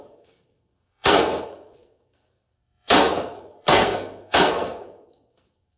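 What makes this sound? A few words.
pistol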